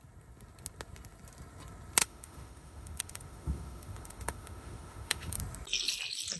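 Wood campfire crackling, with scattered sharp pops over a faint low rumble. About five and a half seconds in it changes abruptly to a louder, dense crackling hiss.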